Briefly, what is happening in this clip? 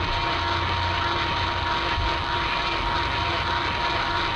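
Small toy boat motor running steadily: a high whine with a lower hum under it and a light hiss.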